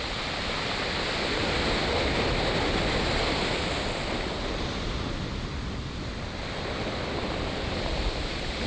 Sound of the waves, traffic sound
Binaural recordings, Sony PCM D100+ Soundman OKM II
13 April 2018, 18:07